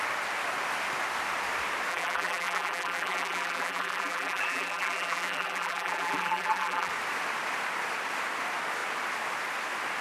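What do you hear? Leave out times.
A large auditorium crowd applauding steadily in a long, sustained ovation.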